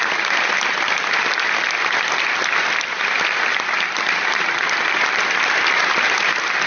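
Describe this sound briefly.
Large audience clapping in a steady, unbroken round of applause.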